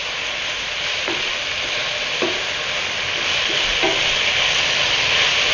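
Fish pieces and Chinese celery sizzling in oil and sauce in a non-stick wok while being stirred with a wooden spatula. The sizzle grows steadily louder, with a few light knocks of the spatula against the pan.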